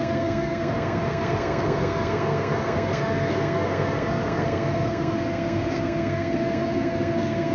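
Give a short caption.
A steady machine hum with one constant pitch, even in level throughout.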